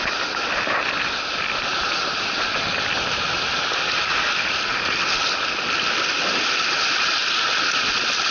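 Shallow surf washing and fizzing over sand, a steady hiss of foaming water that swells louder about six and a half seconds in as a wave surges in.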